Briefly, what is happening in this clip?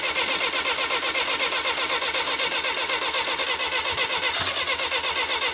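Bobcat skid steer's carbureted gasoline engine cranking on the starter without catching, a fast, even chugging of compression strokes. It has spark and fuel but won't fire, which the mechanic puts down to ignition timing after turning the distributor.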